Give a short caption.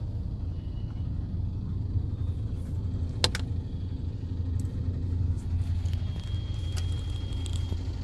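Steady low rumble of a moving car heard from inside the cabin.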